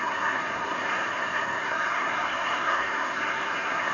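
A steady, even rushing noise, strongest in the middle of the hearing range, with no clear pitch or rhythm.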